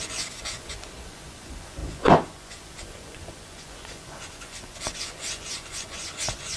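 Felt-tip nib of a Stampin' Blends alcohol marker rubbing back and forth on cardstock, faint scratchy strokes as the ink is blended over the same patch. A single sharp click a little under two and a half seconds in.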